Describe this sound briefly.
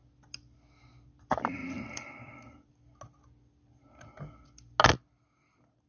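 Small fly-tying scissors and hands working material at the vise.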